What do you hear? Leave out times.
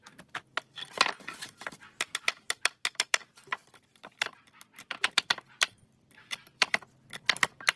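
Pallet being dismantled: a pry bar levering nailed pallet boards apart, with knocks and scraping of wood on wood.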